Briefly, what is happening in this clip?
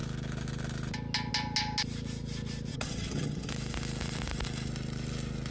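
Stick welder arc crackling and hissing as a rod lays a weld joining a steel pipe to a steel gas cylinder, over a steady low hum.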